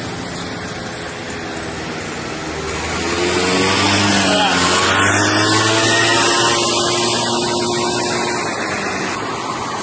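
A motor vehicle passing close by on the road: its engine and tyre sound swells over a couple of seconds, drops in pitch as it goes past, then fades, over steady outdoor noise.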